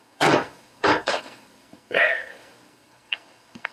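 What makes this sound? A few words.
workbench handling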